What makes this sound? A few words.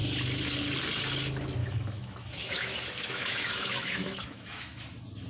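pouring water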